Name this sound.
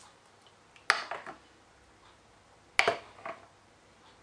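ladle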